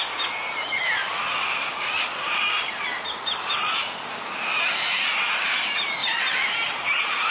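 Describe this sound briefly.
A chorus of wild birds calling at once, a dense chatter of many short calls that goes on without a break.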